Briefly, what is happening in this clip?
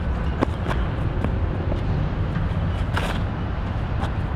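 Steady low rumble of city traffic.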